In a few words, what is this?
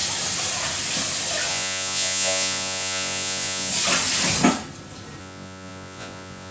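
water tap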